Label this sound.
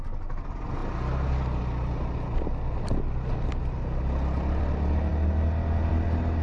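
scooter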